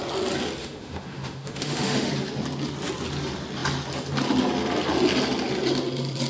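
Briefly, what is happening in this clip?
Toy race cars pushed by hand around a painted tabletop oval track.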